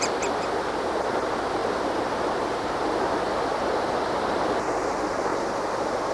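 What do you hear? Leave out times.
Great spotted woodpecker nestlings begging at the nest hole.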